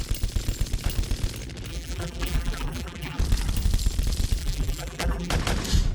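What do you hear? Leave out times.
Gunfight in an action film.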